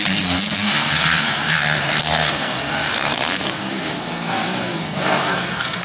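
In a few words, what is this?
motorcycle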